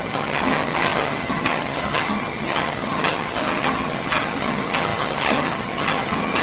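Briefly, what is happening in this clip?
Industrial rotating-plate pancake machine running: a steady mechanical clatter of many rapid, irregular clicks and knocks.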